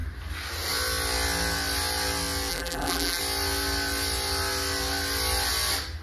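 Electric dog-grooming clippers running steadily as they trim a cockapoo's coat, starting about half a second in and switching off abruptly near the end.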